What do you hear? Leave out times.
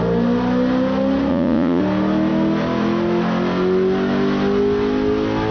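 C6 Corvette Z06's LS7 V8, fitted with an aftermarket cam and ported heads, making a pull on a hub dyno.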